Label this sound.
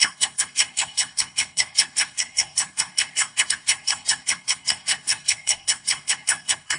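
ticking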